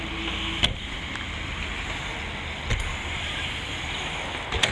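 BMX bike riding back and forth on a halfpipe ramp: a steady rolling rush of the tyres on the ramp, with three sharp knocks about two seconds apart as the bike hits the ramp's lip or lands.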